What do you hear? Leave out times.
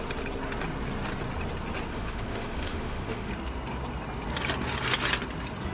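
Bites into a Burger King taco's crunchy shell and crinkling of its paper wrapper.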